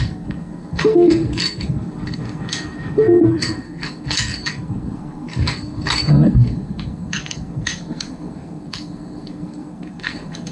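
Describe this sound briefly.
Clicks, taps and clatter of small metal parts handled by hand: a child bike seat's mounting clamp, bar and bolts being turned over and fitted together.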